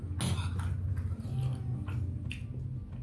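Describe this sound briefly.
Close-miked chewing of rice and beef, with a metal spoon scraping and clinking on a plate.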